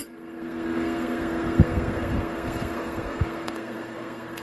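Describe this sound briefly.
Small electric fan of a cylinder-barrel cooling test jig running with a steady hum, slowly getting fainter.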